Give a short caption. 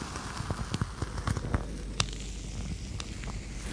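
Soft foam squishy toys shaped like fruit being squeezed, bent and rubbed together: a crackly patter of small clicks and squeaks.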